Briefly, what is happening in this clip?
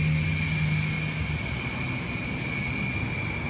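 Syma S033G radio-controlled toy helicopter in flight: a steady high whine from its electric motors over a low hum from the rotor blades.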